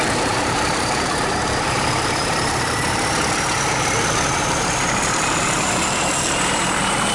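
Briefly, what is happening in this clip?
Class 31 diesel locomotives working a train, heard from an open carriage window: steady engine and wheel noise under a turbocharger whistle.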